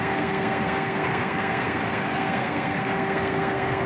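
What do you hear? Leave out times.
Grain drier running while drying wheat: a steady machinery drone with a strong held hum, slowly getting louder.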